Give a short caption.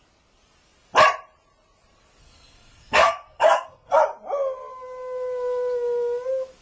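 Border collie giving five short barks, the last three close together.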